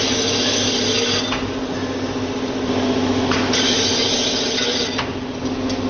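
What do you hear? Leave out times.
Sanding machines grinding carbon-fibre fishing rod blanks: a steady machine hum with repeated rasping hiss each time a blank is drawn through.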